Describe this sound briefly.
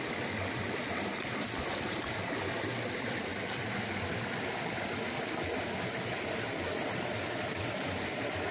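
A shallow forest stream running steadily over rocks.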